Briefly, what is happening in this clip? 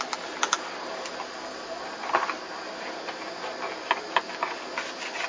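Kittens scrambling about in a basket.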